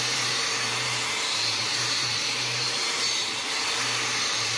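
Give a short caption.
Angle grinder with a knotted wire wheel running steadily, scrubbing caked-on crud off the wheel flange of a Mopar 8 3/4 rear axle shaft.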